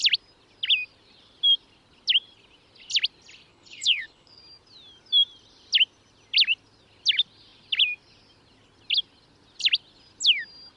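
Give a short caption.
Common diuca finch (Diuca diuca) singing.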